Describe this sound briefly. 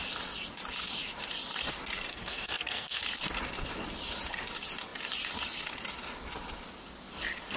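Irregular scraping, crunching and rustling of someone moving over gravel and dry grass with the camera in hand: footsteps, clothing and handling noise.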